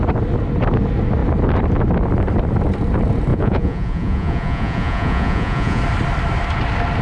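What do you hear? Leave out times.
Wind buffeting the microphone of a camera on a road bike ridden at race pace, a steady rush with the hum of tyres on asphalt beneath it and a few faint clicks.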